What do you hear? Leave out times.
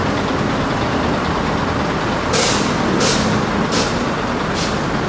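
Daewoo BH115 bus's diesel engine idling steadily.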